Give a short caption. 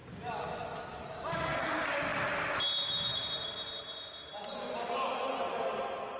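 A basketball bouncing on a hardwood gym floor and sneakers squeaking on the court during play, with players' voices calling out, all echoing in a large hall.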